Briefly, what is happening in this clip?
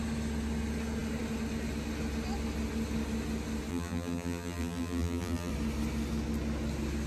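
A large engine idling with a steady low hum and rumble.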